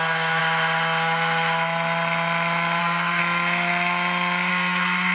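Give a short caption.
ASP 61 two-stroke glow engine of an RC model plane running at speed in flight, its pitch sagging slowly.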